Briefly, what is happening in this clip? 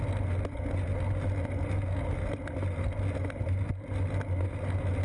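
Steady low rumble of wind and road vibration picked up by a seat-post-mounted GoPro Hero 2 on a moving bicycle.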